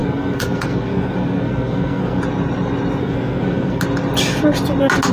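Makeup powder compact and containers being handled: a few light clicks and taps, then a quick cluster of louder clicks near the end, over a steady hum.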